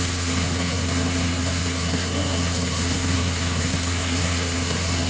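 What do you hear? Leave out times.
Briggs & Stratton single-cylinder four-stroke engine on a Lawn-Boy commercial walk-behind mower running at a steady speed, being run longer to warm up after its rebuild.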